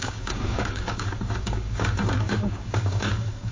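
Small screwdriver turning screws out of a plastic toy's casing: a run of irregular light clicks and ticks, over a low steady hum.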